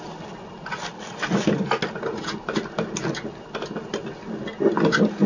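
Plastic cling wrap crinkling and rustling in irregular crackles as fingers press and smooth it around a small plastic part.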